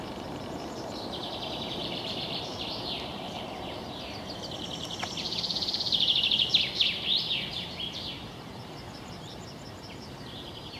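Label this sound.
bird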